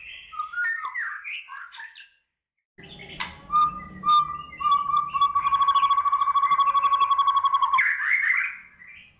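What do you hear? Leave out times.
White-rumped shama (murai batu) singing loud, varied whistled phrases.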